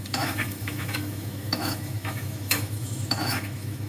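A spoon scraping and tapping against a nonstick kadai and a bowl while fried cashews and raisins are scooped out of the ghee: a handful of separate sharp clicks over a faint steady low hum.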